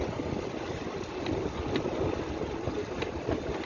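An engine running steadily over a low, uneven rumble.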